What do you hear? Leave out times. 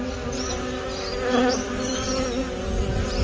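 Honeybees buzzing at their nest entrance: a steady, slightly wavering hum of many wings, with repeated bursts of low rumble.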